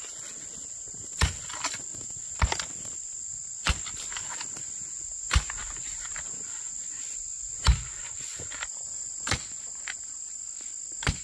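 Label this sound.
hand tool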